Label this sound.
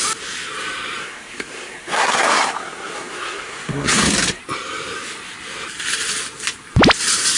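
whinny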